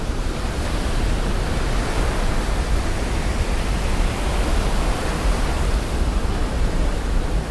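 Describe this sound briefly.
Surf breaking on a sandy beach: a steady wash of waves that swells several times as sets come in, with wind rumbling on the microphone.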